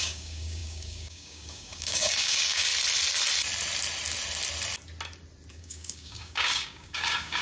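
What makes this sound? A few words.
cooking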